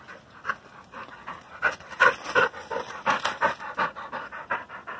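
Blue heeler panting hard from exertion after chasing a tennis ball, quick rhythmic breaths at about three or four a second, louder from about two seconds in as the dog comes close: the dog is tired and out of breath.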